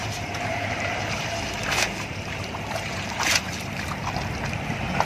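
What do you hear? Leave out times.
Shallow river water sloshing and splashing as a cast net is hauled in by hand while wading.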